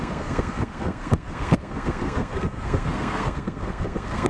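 Road and wind noise of a car driving along, heard from inside the cabin: a steady low rumble and rush, with a few sharp clicks.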